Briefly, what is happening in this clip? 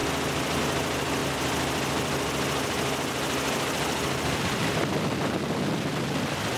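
Helicopter in flight, a steady engine drone with a rapid rotor chop.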